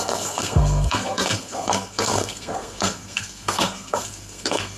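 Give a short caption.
A metal spoon clinking and scraping against a steel bowl in quick, irregular clicks as mashed boiled potatoes are mixed with salt and turmeric. After a short break, sliced onions and green chillies sizzle steadily as they fry in an aluminium kadai, stirred with a spatula.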